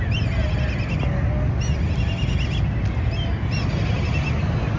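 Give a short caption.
Black kites calling.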